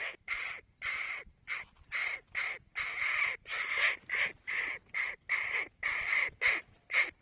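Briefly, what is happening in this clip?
Hooded crow cawing.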